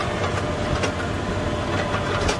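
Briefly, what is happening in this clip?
Fendt tractor driving at road speed, towing a bag extractor: a steady engine rumble.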